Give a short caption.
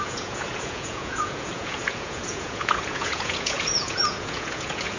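Rainforest ambience.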